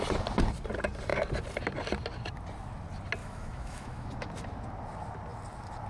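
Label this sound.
handling noise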